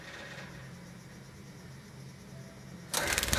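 Wire birdcage rattling as a hand handles it: a short loud burst of rapid clattering starting about three seconds in, over a steady low hum.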